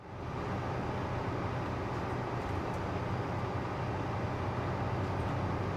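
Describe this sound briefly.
Orion V transit bus heard from inside its cabin while under way.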